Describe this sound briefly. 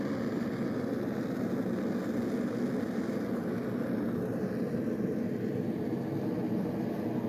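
Gas burners running with a steady, unbroken rushing noise: a handheld gas torch flame heating a steel hook-knife blade, with a lit gas forge close by.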